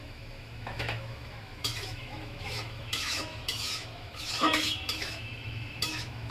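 Long metal spatula stirring and scraping a thick prawn curry against the sides of a metal wok, in a run of uneven strokes about once a second, the loudest about five seconds in.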